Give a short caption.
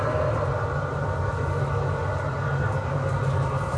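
Steady machine drone of factory cooking equipment around a large stainless steel pan.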